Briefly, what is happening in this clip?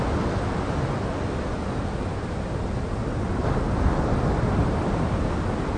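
Steady rush of surf and wind.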